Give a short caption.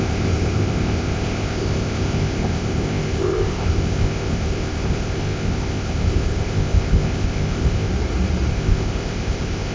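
Ford Fiesta's engine and road noise heard from inside the cabin.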